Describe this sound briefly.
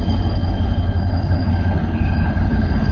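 Diesel-electric freight locomotive running past close by while shunting to couple onto the other end of the train. Its engine gives a steady low rumble with a few steady higher tones over it.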